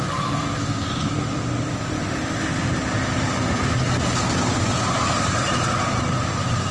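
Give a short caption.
Heavy trucks' diesel engines running on a steep hill road, a steady low drone.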